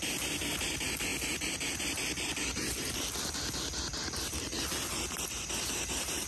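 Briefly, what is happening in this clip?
Spirit box sweeping through radio stations: a steady rush of static, chopped into rapid, evenly spaced pulses.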